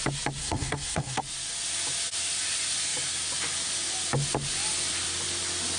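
Hammer tapping a hand tool held against a belt on a wooden bench: quick, even knocks about five a second, stopping after a second and a half, two more knocks about four seconds in, and the quick tapping starting again near the end. A steady hiss lies under it.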